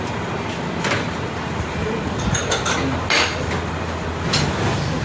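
Dishes and utensils clinking in a busy kitchen, over a steady background noise: a few light clinks, then one sharp, loud clink a little over three seconds in.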